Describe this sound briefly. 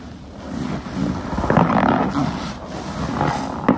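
Detergent-soaked car-wash waffle sponge being squeezed by hand.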